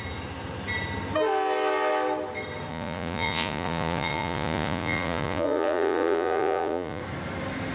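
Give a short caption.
Amtrak GE P42DC diesel locomotive's multi-note air horn sounding for a grade crossing as the train departs.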